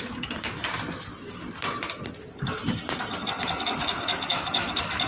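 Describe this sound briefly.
Masked lovebirds bathing in a small water bowl: scattered light splashing and ticking clicks.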